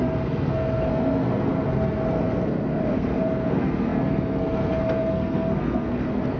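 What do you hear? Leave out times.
Rail-laying work train hauling 500-metre rails, moving past on the viaduct.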